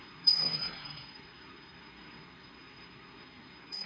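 Tingsha cymbals struck together twice, about three and a half seconds apart, each giving a brief high-pitched ring that dies away within about a second.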